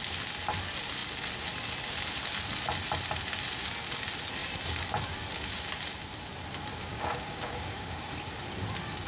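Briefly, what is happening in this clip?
Julienned ginger frying in hot oil in a nonstick pan.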